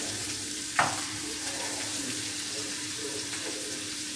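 Sliced onion sizzling steadily in olive oil in a non-stick frying pan, stirred with a wooden spoon, with one sharp knock about a second in.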